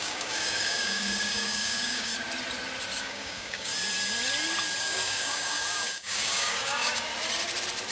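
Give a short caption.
Cordless drill boring a hole through the center of a brushless hub motor's stator, the pilot hole for an M6 thread.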